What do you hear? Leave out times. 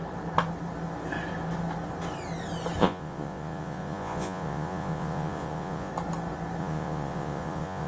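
Screwdriver working a steel scope-ring screw loose: a few light clicks and a short squeak.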